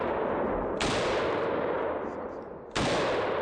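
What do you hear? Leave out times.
PTR 91 A3S roller-delayed rifle in 7.62x51/.308 firing in semi-automatic strings. A few spaced shots come first.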